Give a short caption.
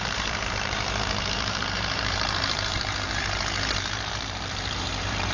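Vintage Caterpillar D6 crawler tractor's diesel engine running loudly and steadily.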